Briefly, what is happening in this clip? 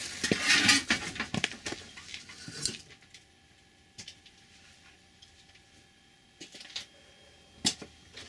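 Light clatter and knocks of small objects being handled and moved.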